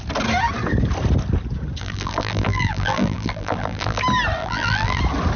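Steady low rumble of a small fishing boat at sea, with faint voices calling over it.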